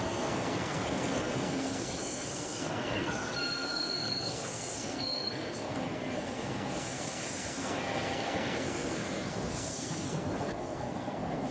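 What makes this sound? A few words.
subway train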